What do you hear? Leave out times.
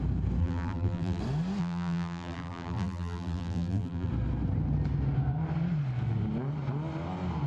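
Rally car engine revving hard, its pitch climbing and dropping again and again through gear changes and throttle lifts.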